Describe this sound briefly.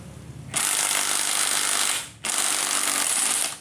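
Cordless impact wrench driving a freewheel removal tool to unscrew a threaded bicycle freewheel.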